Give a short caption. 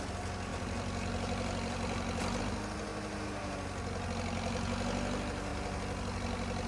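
A Michigan wheel loader's engine running as it drives.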